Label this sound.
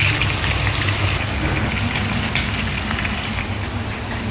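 frying food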